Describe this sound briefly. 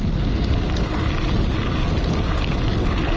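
Steady wind rush on the microphone over the rumble of a gravel bike's 650b knobby tyres rolling on a dirt and gravel road at speed.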